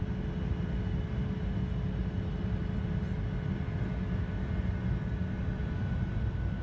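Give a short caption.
Steady cabin roar of a Boeing 737-900ER in flight, from its CFM56-7B turbofan engines and the airflow, heard from a window seat over the wing, with a high steady engine whine above the low rumble.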